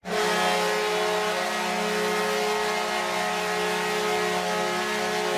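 Minnesota Wild arena goal horn sounding a goal: one long, steady, low horn tone with several overtones, starting abruptly about a quarter second in.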